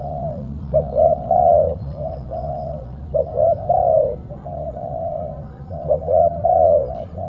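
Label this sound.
dove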